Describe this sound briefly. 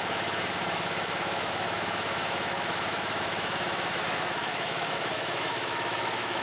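Hirth 2703 two-stroke ultralight airplane engine running loud and steady, spinning its wooden propeller.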